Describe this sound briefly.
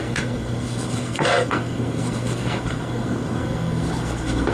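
A knife slicing a tomato on a bamboo cutting board: three slicing strokes, each a short rasp, the first two ending in a sharp tap of the blade on the board.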